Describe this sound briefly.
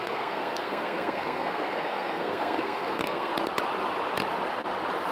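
Steady outdoor background noise with several short, sharp clicks scattered through it.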